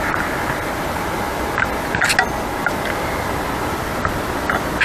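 A few sharp clicks and light knocks in three short clusters, at the start, about two seconds in and near the end, from a computer being operated by mouse and a handheld camera being moved, over a steady low hiss.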